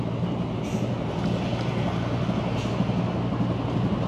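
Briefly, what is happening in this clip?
Car ferry's diesel engines maneuvering as the ship backs in to berth.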